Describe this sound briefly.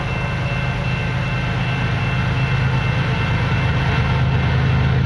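Diesel freight locomotives approaching: a low engine rumble that grows steadily louder, with a faint steady high-pitched ringing over it and a few faint clicks.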